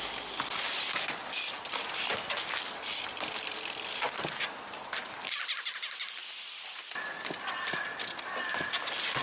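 Trials bike hopping along wooden benches: repeated knocks of the tyres landing on the wood, the loudest strike a little before the middle, and rapid ratchet clicking from the freewheel hub. A thin steady whine joins in over the last couple of seconds.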